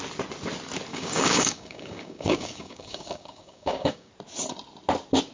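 Plastic DVD cases being handled: a rustling slide that swells about a second in, then a few light clicks and knocks as the cases are moved.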